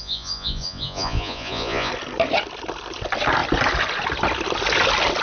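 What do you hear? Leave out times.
Silence.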